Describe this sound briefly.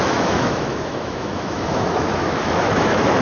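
Sea surf breaking on a sandy beach.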